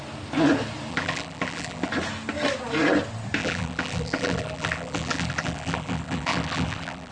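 Metal spoon clicking and scraping in a plastic bowl as seasoning is stirred, in irregular sharp clicks.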